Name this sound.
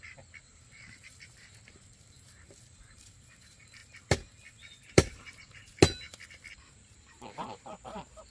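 kofta shaping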